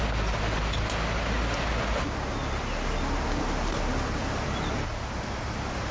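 Steady hissing outdoor background noise with a few light clicks and rustles from food and dishes being handled.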